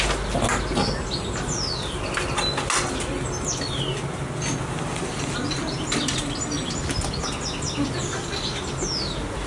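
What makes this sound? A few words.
rabbit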